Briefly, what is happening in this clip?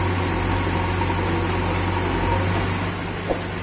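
JCB 3DX backhoe loader's diesel engine running steadily while the backhoe arm digs sand, with a few faint knocks.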